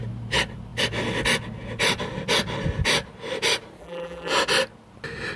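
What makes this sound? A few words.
sniffing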